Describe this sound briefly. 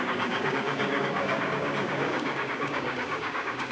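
H0-scale model steam locomotive of DRG class 57 running with its train, its sound decoder playing steady, fast steam chuffing with hiss, over the running noise of the wheels on the track.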